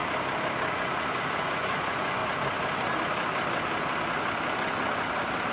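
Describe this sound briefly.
Steady engine drone of a heavy road vehicle.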